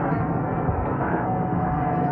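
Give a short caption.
Boeing C-17A Globemaster III's four turbofan engines overhead on approach: a steady jet rumble with a high whine that slowly falls in pitch as the aircraft passes and draws away.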